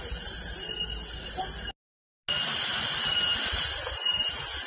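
Steady outdoor background hiss that cuts to complete silence for about half a second roughly two seconds in, then resumes a little louder.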